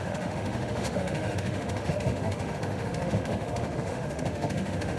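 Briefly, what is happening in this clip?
7¼-inch gauge miniature steam locomotive and riding car running steadily along the track: a continuous rumble of wheels on the rails and the working engine, with scattered small clicks.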